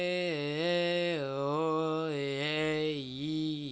"dead drops sonore à distance"
Questionnement et détournement du langage sont les sujets abordés à travers l’installation de ces deux Deads Drops sonores. Entre la ville de Rennes et Barcelone les fichiers sonores contenus dans ces Dead Drops constituent un moyen de communication par l’utilisation d’un langage abstrait, voire d’un nouveau langage, à la manière d’Isidore Isou dans son œuvre « traité de brave et d’éternité » ou encore Guy Debord qui explore le détournement au près des lettristes.
Dans la dead drop de Barcelone se trouve l’élocution des consonnes de la description du projet, alors que dans celle de Rennes l’élocution des voyelles. Cela opère donc une discussion entre les deux villes par un dialogue de mise en abîme à la sonorité absurde faisant appel à la notion de répétition et de non-sens.